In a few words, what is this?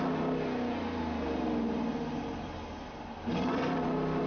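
car exhaust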